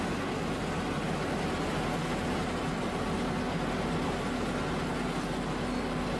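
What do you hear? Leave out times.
Diesel engines of an asphalt paving train, a Vögele MT 3000 Offset material transfer vehicle feeding a paver, running steadily under load: a dense, even machine noise with a few steady hums.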